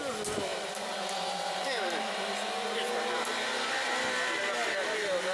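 A hatchback race car's engine revving hard through a cone slalom: the revs climb and drop repeatedly as the driver lifts and gets back on the throttle between gates.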